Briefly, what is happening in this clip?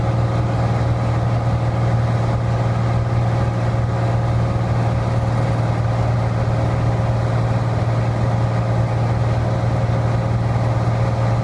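Small aircraft's engine droning steadily, heard inside the cabin in flight: a strong low hum with a steady higher tone above it.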